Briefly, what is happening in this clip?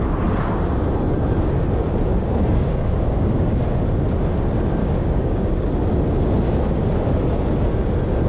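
A car driving on a wet highway: steady road and wind noise with no break.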